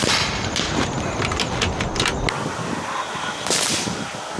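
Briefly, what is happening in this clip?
A .25 calibre Kalibrgun Cricket PCP air rifle firing 36-grain slugs at a 100-yard target.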